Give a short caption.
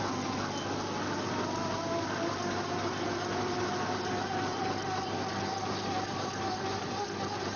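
Hand towel paper machine running steadily, a dense mechanical noise from its rollers with a faint whine that drifts slightly in pitch.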